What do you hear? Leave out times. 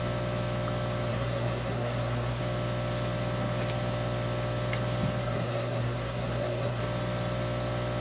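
Steady electrical hum and hiss from the soldering bench equipment.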